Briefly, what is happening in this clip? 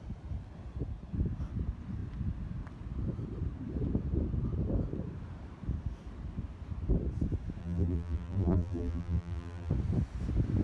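Wind buffeting the microphone in gusts, a loud low rumble, over the wash of sea surf breaking against a stone harbour wall.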